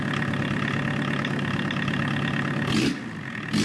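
Volkswagen 1.6 litre naturally aspirated diesel engine, out of the car on an engine stand, running at a steady idle. Near the end two short, loud bursts of rushing noise, under a second apart, cover the engine.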